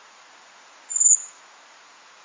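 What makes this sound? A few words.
redwing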